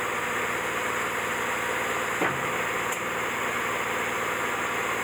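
Steady hum of powered-up industrial machinery, holding several even tones at a constant level. A faint click comes about three seconds in.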